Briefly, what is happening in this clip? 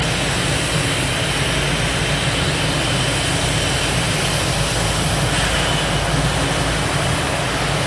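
Twin Rolls-Royce Trent 892 jet engines of a Boeing 777-300 running at taxi power.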